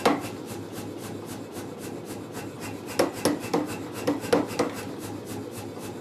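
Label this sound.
power hammer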